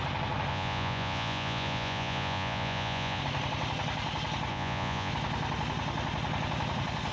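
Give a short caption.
Sawmill circular saw ripping a teak log lengthwise, with the saw's engine running steadily under load.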